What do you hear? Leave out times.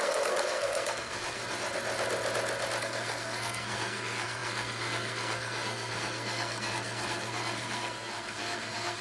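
Metal lathe turning a square-sectioned metal part held between centers, the cutting tool taking an interrupted cut.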